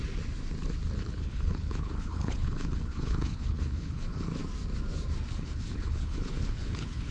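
Cat purring steadily while being stroked on the head and neck.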